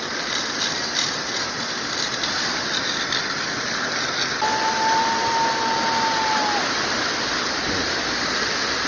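Steady rushing of a shallow rocky stream. About halfway through, a single high steady tone sounds for about two seconds and then stops.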